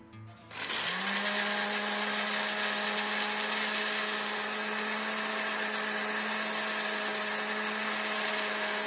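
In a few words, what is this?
blender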